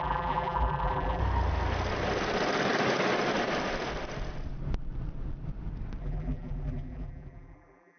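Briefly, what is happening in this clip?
Vehicle engines running at a checkpoint lane, a truck among them.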